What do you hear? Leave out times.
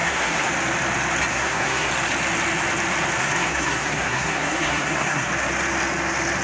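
New Holland T7200 tractor running steadily while driving a stone crusher working through rocky ground: one constant, loud mechanical noise with a steady hum through it.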